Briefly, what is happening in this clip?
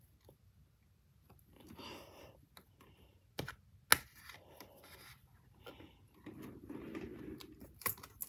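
Small juice box being handled while its plastic straw is pushed in: scattered faint crinkles and taps.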